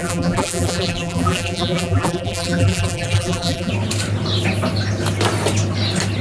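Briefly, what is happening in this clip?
Buff willow rods rustling and rubbing as they are wound and pulled through a wreath hoop by hand, with irregular light clicks and creaks of the rods.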